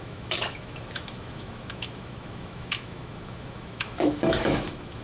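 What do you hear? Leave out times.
Scattered light clicks and taps of plastic measuring spoons against a glass measuring cup while tablespoons of maple syrup are spooned into water.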